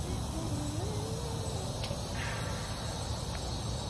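Insects chirring steadily outdoors over a low rumble, with two faint clicks partway through.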